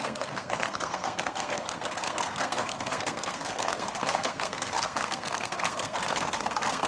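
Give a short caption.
Hooves of a tight pack of Camargue horses clattering on asphalt: a dense, rapid run of hoof clicks that grows louder as the horses draw near.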